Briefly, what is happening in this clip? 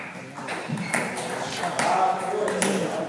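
Table tennis balls ticking sharply at irregular intervals, with people talking between the ticks.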